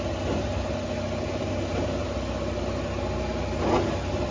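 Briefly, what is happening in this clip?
Pramac Ducati Desmosedici MotoGP bike's V4 engine idling.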